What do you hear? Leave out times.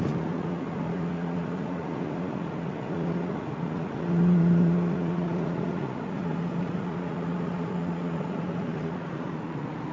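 Car engine droning steadily at highway cruising speed, with tyre and road noise, heard from inside the cabin; the drone fades and returns now and then.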